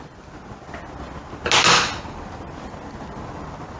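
A single short, sharp crackle about two seconds in: a pointed tool being poked through the bottom of an upturned plastic paint cup to let air in.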